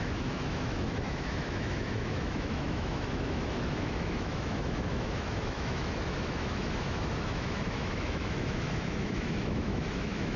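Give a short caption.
Loud, steady rush of air over the camera microphone from a wingsuit in flight.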